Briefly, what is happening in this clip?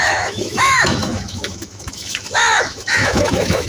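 A flock of house crows cawing.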